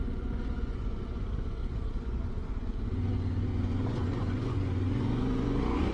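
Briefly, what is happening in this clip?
Yamaha Ténéré 700's parallel-twin engine running at riding speed on a dirt track, heard from the rider's seat with wind and road noise.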